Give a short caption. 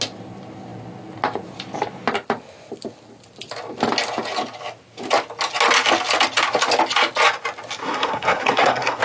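Hands handling small parts and screws.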